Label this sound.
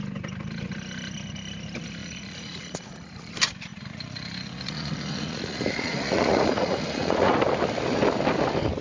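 motorbike engine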